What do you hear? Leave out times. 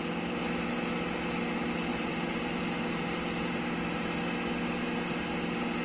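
CNC milling machine spindle running steadily as it turns a bar workpiece for lathe-style machining: an even machine hum with several fixed tones that does not change.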